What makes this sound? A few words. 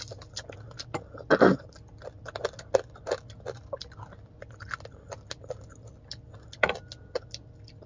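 chewing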